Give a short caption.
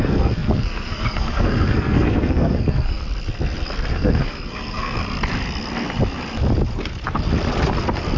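Wind rushing over an action camera's microphone as a mountain bike is ridden fast down a dirt forest trail, with sharp knocks and rattles from the bike over bumps.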